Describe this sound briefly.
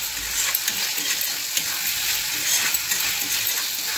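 Potato wedges frying in oily onion-tomato masala in a kadai, sizzling steadily while a metal spatula stirs them, with light scrapes and clicks against the pan.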